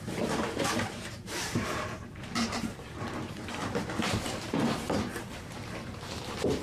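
Cardboard packaging being handled: a cardboard insert shifted and lifted out of a shipping box, with irregular knocks, scrapes and rustles, and plastic wrap crinkling near the end. A sharp knock comes right at the start and another shortly before the end.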